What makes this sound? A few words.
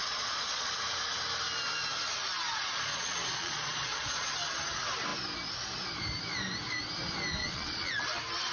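circular saw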